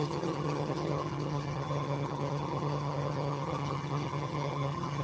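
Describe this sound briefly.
Single-blade high-speed paper straw making machine running steadily: a continuous mechanical hum with a fast, even clatter.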